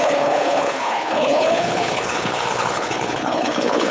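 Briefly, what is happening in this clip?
Small two-stroke Stihl MS 150 chainsaw cutting shapes into a wooden board, revving up and dropping back again and again as it takes each cut.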